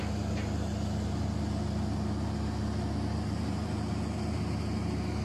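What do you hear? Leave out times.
Caterpillar 318C hydraulic excavator's diesel engine running steadily while digging, with a few brief knocks.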